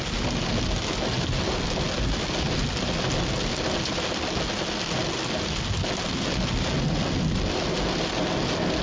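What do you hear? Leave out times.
Rain and thunder: a steady hiss of rain.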